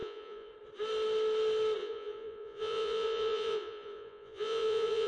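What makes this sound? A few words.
alarm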